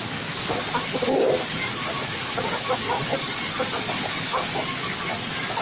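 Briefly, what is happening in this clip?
Chickens clucking in short scattered notes while foraging.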